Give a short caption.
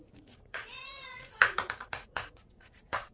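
A wooden masher knocking and clinking against a steel bowl again and again as banana is mashed.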